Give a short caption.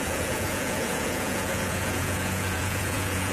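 Mobile multi-crop thresher running while threshing pigeon pea (tur) plants.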